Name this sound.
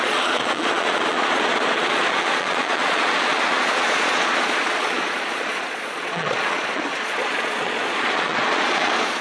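ocean waves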